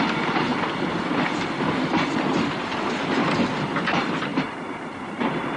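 Railway passenger carriage running, heard from inside the compartment: a steady rumble of the wheels, with paired clicks over rail joints about every two seconds.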